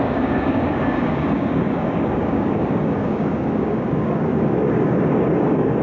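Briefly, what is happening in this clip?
Pratt & Whitney JT9D-7R4D turbofans of a 1983 Boeing 767-200 freighter departing.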